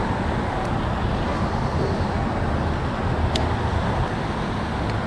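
Steady rush of falling water from a nearby waterfall, an even unbroken noise, with one faint click about three seconds in.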